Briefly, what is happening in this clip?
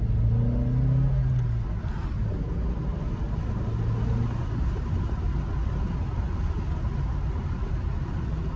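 Inside a moving car's cabin: steady engine and road rumble.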